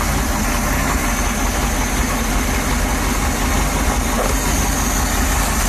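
Mercruiser inboard engine idling steadily on its freshly rebuilt Quadrajet four-barrel carburetor, fitted with a new float, running smoothly with no flooding.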